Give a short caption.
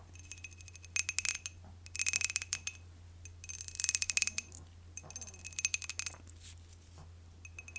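Long acrylic fingernails tapping fast on a ribbed glass candle jar, each tap ringing briefly, with a few longer scratching strokes along the glass.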